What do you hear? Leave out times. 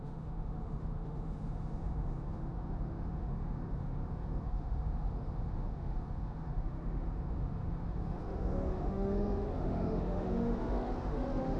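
A sports-car engine pulling hard at high speed, heard from inside a car's cabin over heavy wind and road roar. After a steady stretch.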